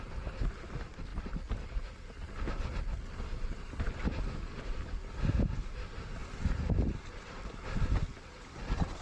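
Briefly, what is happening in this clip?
Mountain bike descending a rough dirt trail: wind rushing over the camera microphone, tyres rolling on dirt, and frequent irregular thumps and rattles as the bike hits bumps.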